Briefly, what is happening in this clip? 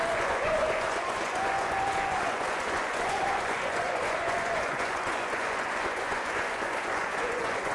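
Audience applauding.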